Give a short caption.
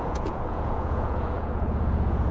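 Steady wind and road noise rushing over a helmet-mounted GoPro while riding an e-bike.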